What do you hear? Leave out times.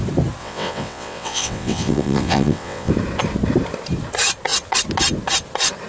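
Knife working on a wooden chopping block.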